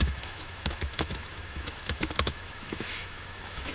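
Computer keyboard typing: quick runs of keystrokes with short pauses between them.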